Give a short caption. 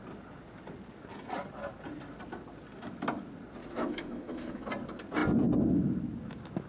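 Irregular clicking and crackling from the smoking steel charcoal kiln as its lid chocks are worked out.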